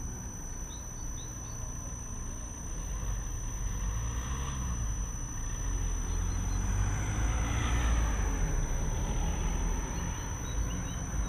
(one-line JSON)
{"title": "Utena, Lithuania, at the street(air conditioner)", "date": "2021-04-29 18:30:00", "description": "standing at the street under some strange sound emitting air conditioner. recorded with sennheiser ambeo headset", "latitude": "55.51", "longitude": "25.61", "altitude": "112", "timezone": "Europe/Vilnius"}